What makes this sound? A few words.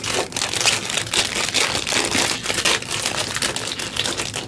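card pack wrapper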